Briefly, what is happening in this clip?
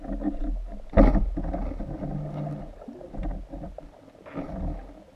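Water sloshing and gurgling against an underwater camera housing mounted on a speargun, with a few sharp knocks.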